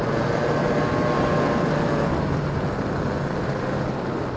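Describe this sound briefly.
Snowmobile's Rotax 503 two-stroke engine running under way, its pitch rising and falling with the throttle.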